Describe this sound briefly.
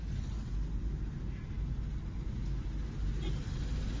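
A car driving through city traffic, heard from inside the cabin.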